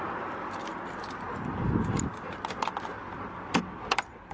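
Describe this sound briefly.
A bunch of keys jangling as a key is worked in a front-door lock.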